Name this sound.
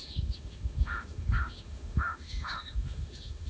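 crow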